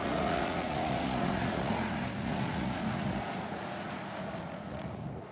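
A pack of short-track stock cars racing past with their V8 engines running together. The sound is loud at first, then fades about three and a half seconds in as the pack moves away.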